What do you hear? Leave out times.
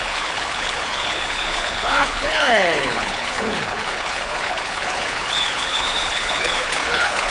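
Concert audience applauding after a big-band jazz number.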